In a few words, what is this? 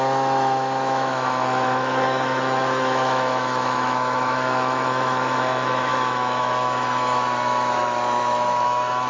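leaf blower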